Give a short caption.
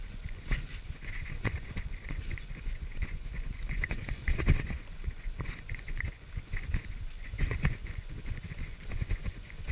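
Mountain bike riding over a rough path, heard from a camera clamped to the handlebars: a steady rumble from the tyres and frame, with the bike rattling and knocking over bumps.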